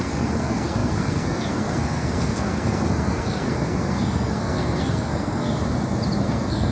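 Steady low outdoor rumble of wind and distant city traffic, with faint short high chirps repeating every second or so.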